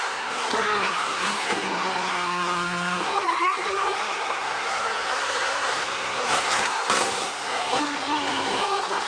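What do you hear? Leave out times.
2013 Formula 1 cars' 2.4-litre naturally aspirated V8 engines at high revs, several cars passing one after another.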